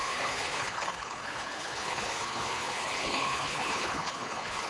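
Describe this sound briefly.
Honda CB400 Super Four's inline-four engine under way, its pitch rising and falling repeatedly as it is revved through the gears.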